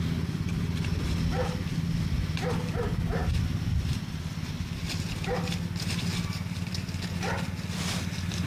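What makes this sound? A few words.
dog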